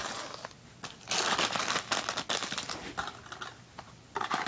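Plastic fishing-lure packages crinkling in irregular bursts as they are handled and laid down.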